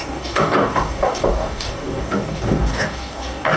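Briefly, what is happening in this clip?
Scattered metal clicks and rattles of door hardware being handled: a handle lock worked against a lever door handle, in short bursts with pauses between.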